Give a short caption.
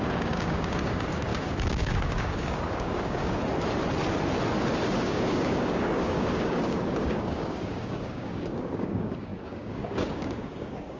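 Large building fire crackling with rapid, dense popping over a continuous rushing noise.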